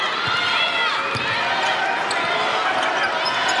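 Basketball dribbled on a hardwood court, making repeated thuds, amid short squeaks of sneakers on the floor and the steady murmur of an arena crowd.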